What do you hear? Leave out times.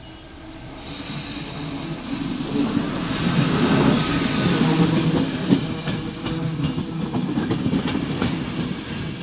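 Locomotive-hauled passenger train passing close by.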